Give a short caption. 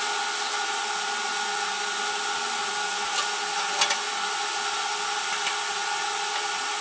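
A bandsaw blade being fitted onto the saw's wheels.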